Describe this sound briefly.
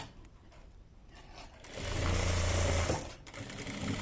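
Industrial single-needle sewing machine stitching in two short runs.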